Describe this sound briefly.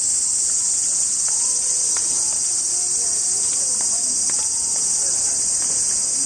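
A loud, steady, high-pitched drone of cicadas singing in the trees, with faint distant voices beneath it.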